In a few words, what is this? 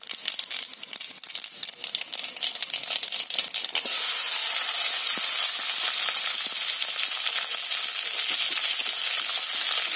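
frying food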